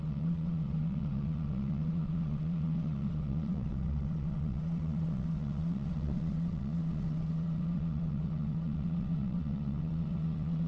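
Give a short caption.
Yamaha MT-09 Tracer's three-cylinder engine running at steady, unchanging revs as the motorcycle cruises at a constant speed, with wind and road noise over it.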